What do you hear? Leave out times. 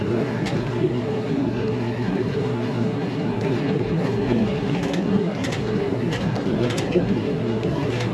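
ALCO diesel locomotive heard from inside its cab, its engine running steadily under way, with scattered short clicks and knocks over the drone.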